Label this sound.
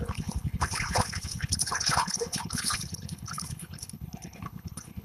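water splashing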